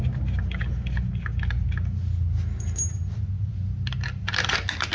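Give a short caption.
Small metal parts clicking and rattling as bolts are threaded by hand to mount a chain case saver against an ATV engine case.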